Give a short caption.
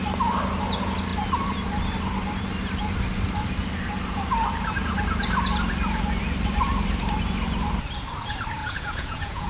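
Outdoor wildlife ambience: steady high insect buzzing with a fast pulsing note, and birds chirping now and then.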